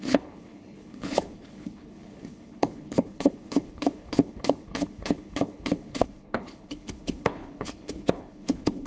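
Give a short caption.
Kitchen knife mincing onion on a cutting board.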